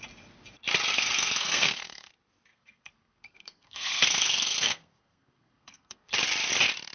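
DeWalt cordless impact tool driving the bolts of a chain-roll plate into a corn-head stalk roll, in three short runs of about a second each with pauses between.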